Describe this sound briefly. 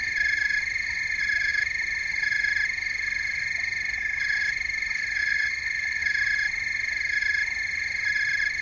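Chorus of small calling animals.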